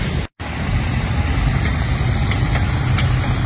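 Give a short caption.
Steady low rumble of construction-site noise.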